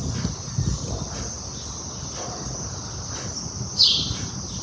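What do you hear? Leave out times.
House sparrows chirping: about a dozen short, falling chirps at irregular intervals, over a steady high-pitched insect chorus.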